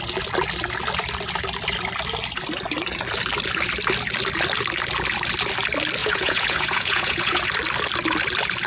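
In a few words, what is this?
water trickle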